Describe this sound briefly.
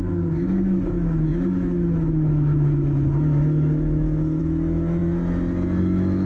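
Lada 2102 race car's engine heard from inside the car at racing speed, its note climbing and falling with the throttle and dropping sharply several times at gear changes and braking.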